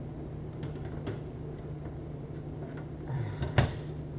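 Metal case of a CCTV DVR recorder being handled and set down on a wooden table: a few light clicks, then a cluster of knocks about three seconds in with one sharp loud knock, and a smaller knock about a second later.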